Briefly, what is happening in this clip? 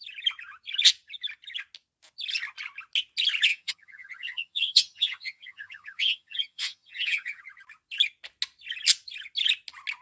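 Budgerigar warbling: a fast, almost unbroken chatter of chirps, squeaks and clicks with a few short pauses.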